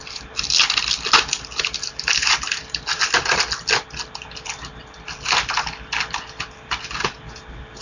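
Crinkling and crackling as a foil baseball card pack is torn open and the cards are handled, in quick irregular clusters that die down near the end.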